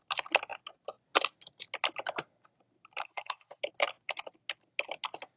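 Typing on a computer keyboard: quick runs of keystrokes that begin under half a second in, with a short pause about halfway through.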